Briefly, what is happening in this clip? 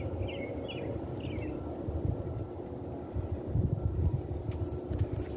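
Outdoor ambience.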